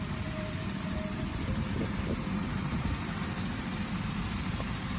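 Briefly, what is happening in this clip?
Light helicopter running steadily on the ground, its turbine and rotor making a continuous drone.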